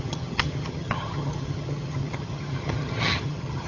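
Paper being handled by hand: a few soft clicks and one brief rustle as a small paper tab is fingered and folded, over a steady low hum.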